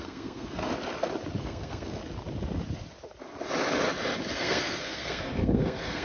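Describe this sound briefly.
Wind rushing over the microphone and skis hissing and scraping over groomed snow on a downhill run.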